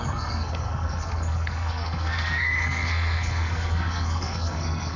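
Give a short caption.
Show jumping horse cantering round a course, its hoofbeats faint under a steady low rumble.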